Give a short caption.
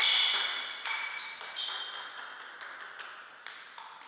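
Table tennis ball being hit back and forth with paddles and bouncing on the table in rallies, a run of sharp clicks with short ringing tones. Between the rallies come pauses and looser clusters of lighter ticks.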